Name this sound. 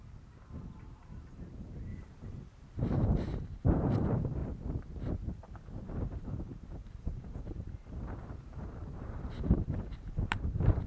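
wind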